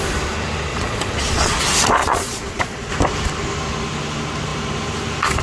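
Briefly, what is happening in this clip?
Paper pages of a coloring book being turned by hand.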